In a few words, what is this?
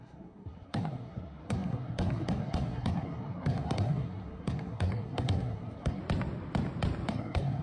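fireworks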